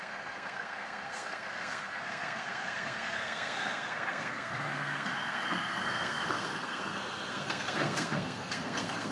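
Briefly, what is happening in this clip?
Heavy diesel truck idling steadily.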